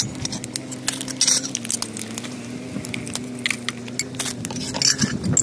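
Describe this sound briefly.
A knife slicing shallots on a wooden chopping board, with wind rumbling on the microphone.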